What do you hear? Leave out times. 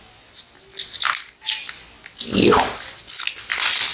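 Clear plastic packaging bag crinkling and rustling in several short, irregular bursts as an antenna is handled and taken out of it.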